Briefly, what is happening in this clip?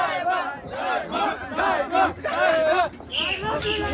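A crowd of young men chanting and shouting together in a steady rhythm.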